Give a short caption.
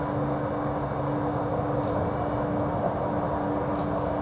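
Outdoor field-edge ambience: many short, high chirps in quick irregular succession over a steady background murmur, with a faint steady hum underneath.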